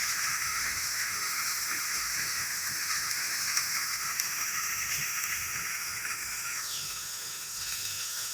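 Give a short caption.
Spinach, split dhal and dried chillies sizzling steadily in a frying pan.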